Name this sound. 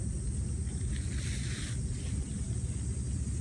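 footsteps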